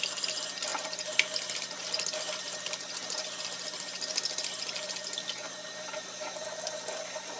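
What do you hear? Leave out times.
Metal fork beating raw eggs in a bowl: quick, irregular clicks of the tines against the bowl with liquid sloshing, over a faint steady hum.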